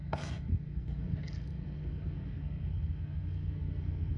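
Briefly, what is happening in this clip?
Cleaver chopping squid tentacles on a plastic cutting board: a few sharp knocks.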